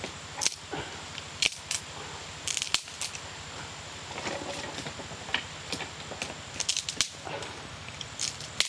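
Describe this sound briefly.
Dry wood snapping and crackling in irregular sharp pops.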